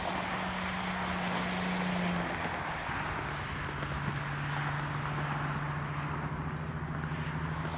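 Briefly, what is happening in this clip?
Highway traffic passing below: cars and trucks driving by with steady road noise.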